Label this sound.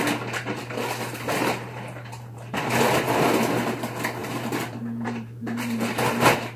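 cereal packaging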